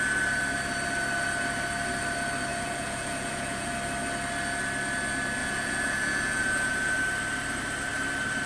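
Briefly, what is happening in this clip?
Helicopter running steadily overhead, heard from on board: a constant engine whine over rotor and wind noise.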